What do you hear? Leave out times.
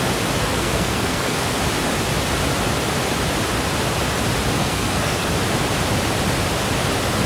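A tall waterfall, many strands of water falling down a cliff face, making a steady rushing noise.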